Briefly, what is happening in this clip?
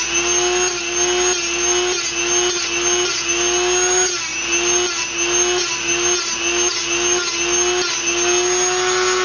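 Handheld rotary tool spinning a small abrasive cut-off disc, grinding through the rivets of a sheet-metal case. Its high whine dips in pitch again and again as the disc is pressed into the metal and recovers between cuts, over a gritty grinding rasp.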